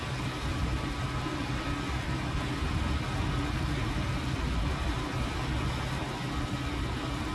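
A steady low mechanical hum and rumble that stays even throughout.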